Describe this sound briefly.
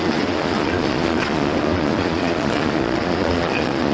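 Liebherr R 954 high-reach demolition excavator working: its six-cylinder diesel engine hums steadily under a constant rattle and crunch of concrete breaking and rubble falling.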